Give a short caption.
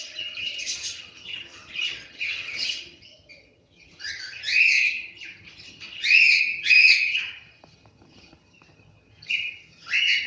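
Cockatiels calling in bursts of short, high-pitched chirps.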